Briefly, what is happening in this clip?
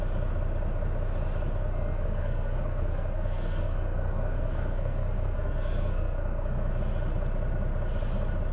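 Semi-truck diesel engine idling steadily, heard from inside the cab.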